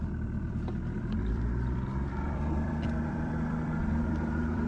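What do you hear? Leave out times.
Several sharp knocks and clunks.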